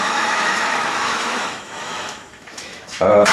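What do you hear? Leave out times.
Electric hot-air blower running steadily, drying the dampened wood of a guitar neck joint to speed up the raising of the grain before gluing.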